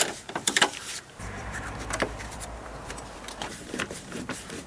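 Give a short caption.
Plastic wheel arch liner being handled and pushed into place in a car's wheel well: scattered light clicks, knocks and rubbing of plastic.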